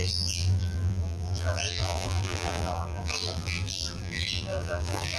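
Spotted dove chicks begging while being hand-fed, with faint, short, high squeaks in little clusters and fluttering wings. There is a sharp tick about four and a half seconds in.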